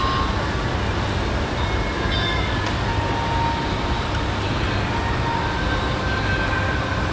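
Steady low rumble of restaurant background noise, with a faint click about two and a half seconds in.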